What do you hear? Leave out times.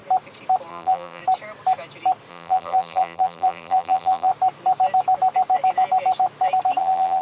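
A car's parking sensor beeping as it closes on an obstacle.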